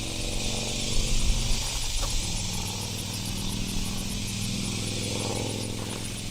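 Low, steady motor drone, like a distant vehicle engine, shifting in pitch a couple of times, with a faint, fast, evenly spaced high ticking throughout.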